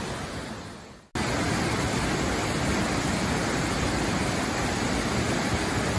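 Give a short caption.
Steady rushing of a 12 m waterfall plunging into its pool.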